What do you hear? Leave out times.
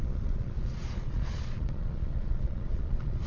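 Low, steady rumble of an MG GT's 1.5-litre turbo engine and tyres, heard from inside the cabin as the car moves off at low speed.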